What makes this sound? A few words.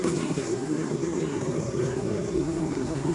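drone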